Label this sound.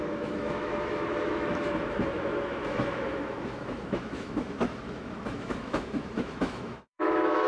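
steam whistle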